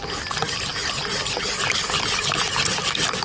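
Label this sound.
whisk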